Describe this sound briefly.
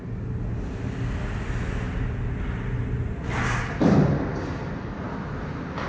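Ice arena background noise.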